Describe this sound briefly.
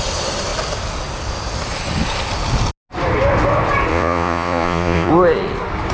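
Wind rushing over the camera microphone and the tyres of a BMX bike rolling fast over a wet track surface, one steady loud roar.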